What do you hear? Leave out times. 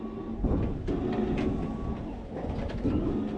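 Rocket-Roll flat ride in motion, heard from a seat on the car.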